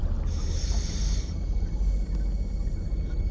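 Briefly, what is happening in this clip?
Underwater ambience: a steady low rumble of water and bubbles from a scuba diver's gear.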